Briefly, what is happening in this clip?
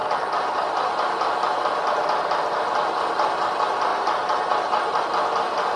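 Vertical milling machine running an end mill through a metal casting: a steady cutting noise with a fast, even chatter from the cutter teeth.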